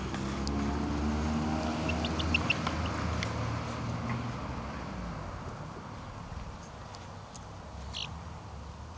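Three-week-old chicks peeping: short high peeps, with a quick run of them about one and a half seconds in and a louder one near the end. Under them, a low engine rumble is loudest in the first half and then fades.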